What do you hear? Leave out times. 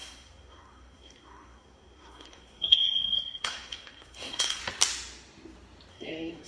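Water poured from a plastic bottle into a glass of ice.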